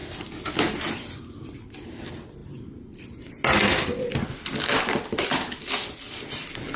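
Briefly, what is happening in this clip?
Packing tape on a cardboard box being slit with a small key-ring knife and torn open, with the cardboard flaps scraping and rustling in irregular strokes separated by short pauses.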